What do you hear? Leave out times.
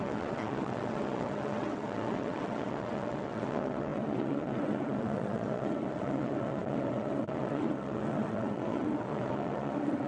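Engine of a slow-moving vehicle running steadily, heard from aboard, as a constant hum with a rattle that holds steady throughout.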